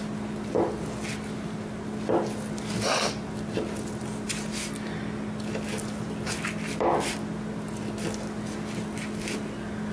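Knife blade knocking through thick-cut bacon onto a thin plastic cutting mat, in irregular single chops a second or more apart. A steady low hum runs underneath.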